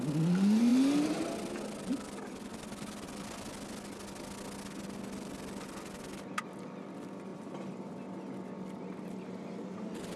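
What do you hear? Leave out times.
Hands and a flat wooden stick rubbing and scraping over the metal casing of a truck gearbox.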